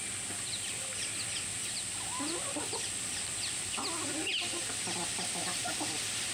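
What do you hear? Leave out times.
Domestic hens clucking softly and intermittently as they feed together.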